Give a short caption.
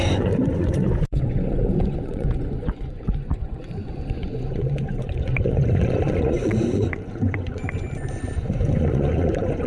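Scuba diver breathing underwater through a regulator, heard through the camera's underwater housing.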